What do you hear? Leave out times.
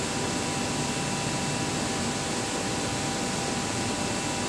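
Screw air compressor running with a steady drone and hum carrying several steady tones.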